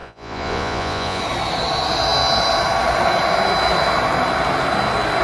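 Model train running on a layout: a steady motor and wheel hum with a thin high whine, growing a little louder about two seconds in. A brief dropout comes just after the start.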